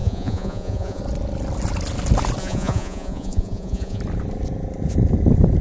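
Sea water sloshing and trickling against the hull of a small fishing boat, over a steady low hum and rumbling wind on the microphone.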